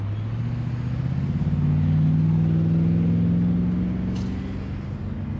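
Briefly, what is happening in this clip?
A road vehicle's engine accelerating.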